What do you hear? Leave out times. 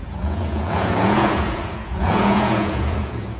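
Monster truck engine revving hard in repeated surges, each rev climbing and falling away, with the truck driving around an indoor arena.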